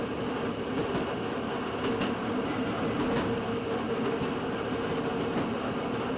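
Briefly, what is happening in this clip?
Railroad motorcar (speeder) engine running steadily as it rolls along the track, with a steady drone and a few short clicks over the running noise.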